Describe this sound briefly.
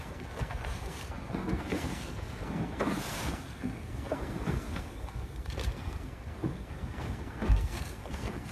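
Wind noise on the microphone over a small boat on choppy sea, with water slapping irregularly against the hull.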